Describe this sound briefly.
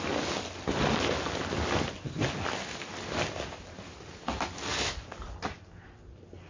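Plastic sacks crinkling and rustling underfoot as someone walks over them, in irregular bursts.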